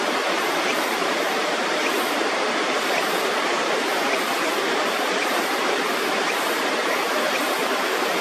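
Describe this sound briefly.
Loud, steady rush of river water pouring over a weir, running at full flow after a typhoon.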